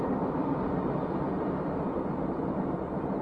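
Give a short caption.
Noise of a train going away down the line after passing, a steady sound slowly getting quieter.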